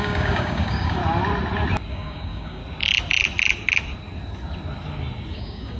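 A frog calling: four short croaks in quick succession about two and a half seconds in, the loudest sound here. Before it, a low rumbling noise runs for about two seconds and cuts off suddenly.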